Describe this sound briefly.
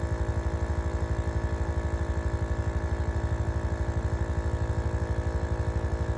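EPAuto 12 V portable air compressor running steadily while inflating a UTV tire.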